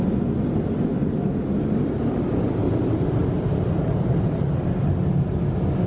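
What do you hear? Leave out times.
Automated tunnel car wash heard from inside the car.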